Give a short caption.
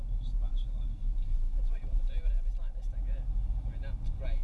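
Steady low rumble of a car's engine and tyres heard inside the cabin while driving along at a constant pace, with quiet voices coming and going over it.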